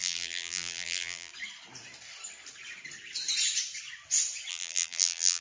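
Young Timbrado canary fledgling chirping: a fast run of thin, high-pitched calls, quieter for a moment in the middle and loudest about three seconds in.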